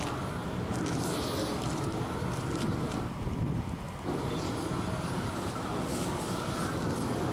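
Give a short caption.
Steady low rumbling outdoor noise of wind and city traffic, with a few faint clicks as a hand-cranked fastener pull tester is turned steadily, loading a spike anchor set in a concrete roof deck.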